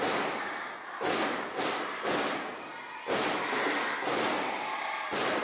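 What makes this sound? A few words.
thuds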